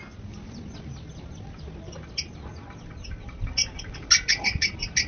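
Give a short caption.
Steel parts handled in a bench vise.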